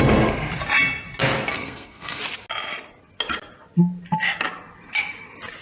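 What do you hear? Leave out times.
Metal clinks, knocks and clatter of hand tools and steel parts being handled and set down, in separate strikes with quiet gaps.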